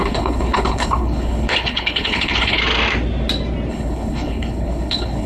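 A glass jar of chicken bouillon powder is opened and a metal spoon goes into it, making light clicks and clinks. About one and a half seconds in comes a sharp click, then a quick rattling scrape of the spoon against the jar for about a second, then a few more clinks.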